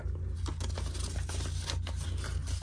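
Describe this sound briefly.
Paper banknotes and a cash envelope rustling and crinkling in a run of small, quick crackles as the bills are handled and slipped into the envelope.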